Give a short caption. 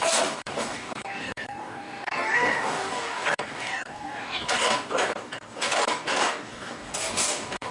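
Several kittens mewing over and over, with sharp clinks and scrapes of tableware mixed in among the calls.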